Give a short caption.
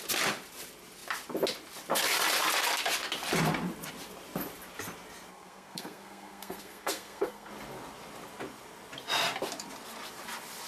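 Kitchen handling noises from working a rolled sheet of laminated croissant dough on a work surface: scattered knocks and light clicks.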